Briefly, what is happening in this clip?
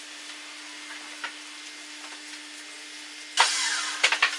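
Wood being worked by hand.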